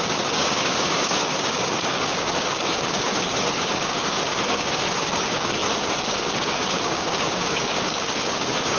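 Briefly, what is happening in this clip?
Steady rain falling, an even hiss that does not change or break.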